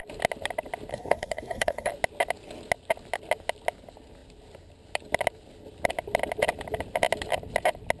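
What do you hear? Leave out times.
Mountain bike ridden over rough dirt trail: continuous rattling and clattering from the bike as it bounces over rocks and roots, with tyre noise on the dirt.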